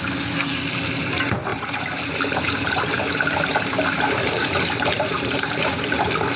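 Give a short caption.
Kitchen tap running hard onto pickled mustard greens being rinsed and squeezed by hand, water splashing into a stainless steel pot and sink.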